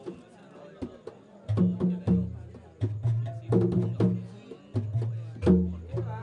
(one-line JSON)
{"title": "San Basilio Del Palenque, Bolívar, Colombia - Lumbalu Evaristo Marquez 02", "date": "2013-07-15 02:03:00", "description": "Last night of the funeral ritual celebrated in San Basilio de Palenque.\nZoom H2n inner microphones\nXY mode, head's level", "latitude": "10.10", "longitude": "-75.20", "timezone": "America/Bogota"}